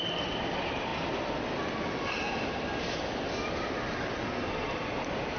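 Indoor shopping-mall ambience: a steady hubbub of indistinct distant voices, with occasional footsteps on the hard tiled floor.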